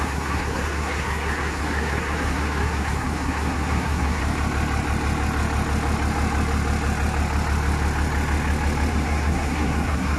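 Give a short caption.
A 1994 Dodge Ram 2500's 12-valve Cummins inline-six diesel, with compound turbos and a 4-inch exhaust, idling steadily with an even, low pulse.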